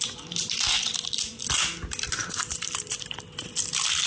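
Clear plastic shrink wrap crinkling and tearing in irregular crackles as it is cut open and pulled off a small plastic bottle of edible dust colour.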